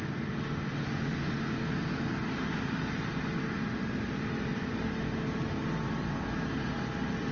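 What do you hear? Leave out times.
Forage harvester and tractors running steadily while chopping maize, a continuous heavy machinery hum with no breaks.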